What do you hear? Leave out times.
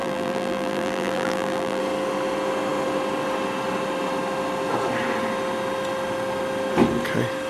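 1978 Kasto PBA 320/460 AV automatic horizontal bandsaw running with a steady hum and a few sharp clicks and knocks.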